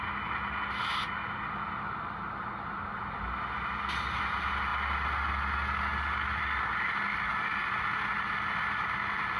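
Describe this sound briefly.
Sound decoders in N scale Tier 4 GEVO model locomotives playing the GE diesel prime mover sound through their tiny onboard speakers, notching up.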